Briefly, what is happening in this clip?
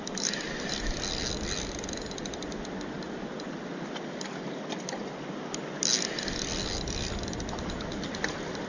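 Spinning reel clicking rapidly as a big fish is fought on it, the handle cranking line in under heavy strain.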